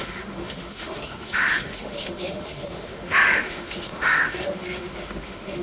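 House crows cawing: three short, harsh caws, the middle one the loudest, from birds squabbling over a bowl of food.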